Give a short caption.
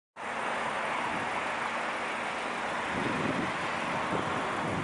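Mazda MX-5 RF's 2.0-litre four-cylinder petrol engine idling steadily.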